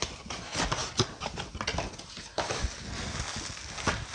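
Small cardboard box being worked open by hand: irregular taps, knocks and scrapes of cardboard with light rustling.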